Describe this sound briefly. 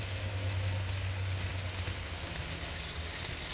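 Model train diesel locomotives pulling a short train along the track.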